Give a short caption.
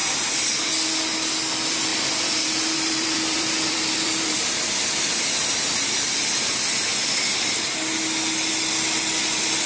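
Automatic two-side servo labelling machine and surrounding factory machinery running: a steady, dense mechanical noise with a faint on-and-off hum.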